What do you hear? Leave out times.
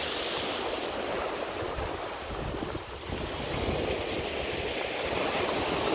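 Surf washing onto a sandy beach, a steady rushing that swells and eases, with wind on the microphone.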